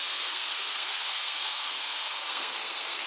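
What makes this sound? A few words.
hiss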